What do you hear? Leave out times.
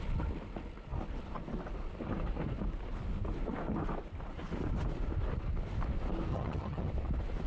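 Mountain bike ridden over a rain-soaked dirt trail: wind buffets the microphone with a steady low rumble. Tyre noise on wet ground runs under frequent knocks and rattles from the bike going over bumps.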